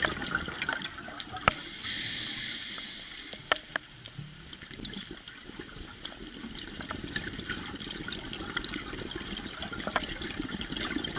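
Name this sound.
scuba bubbles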